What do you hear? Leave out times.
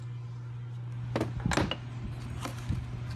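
Scattered metal clicks and clinks.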